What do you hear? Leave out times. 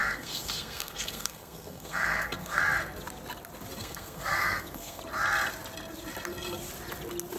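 House crows cawing while feeding at a bowl of grain.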